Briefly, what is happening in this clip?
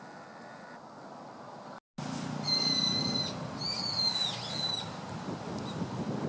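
A bird calling.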